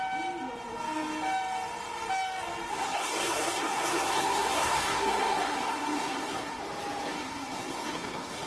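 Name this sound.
train horn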